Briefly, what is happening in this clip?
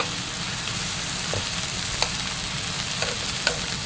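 Sausage and onion slices sizzling in a frying pan with a steady hiss, while tongs turning them give scattered clicks and taps against the pan.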